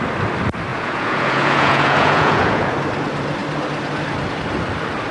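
A road vehicle passing along the street: its engine hum and tyre noise swell to a peak and fade over about three seconds. There is a brief sharp click about half a second in.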